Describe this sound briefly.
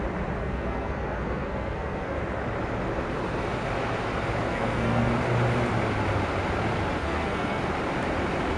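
Highway traffic noise in stopped traffic: idling and slowly moving vehicle engines under a steady road rumble.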